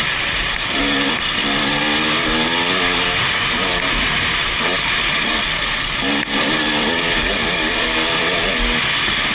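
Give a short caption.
KTM dirt bike engine being ridden, its pitch rising and falling again and again as the throttle is worked, over a steady low rumble.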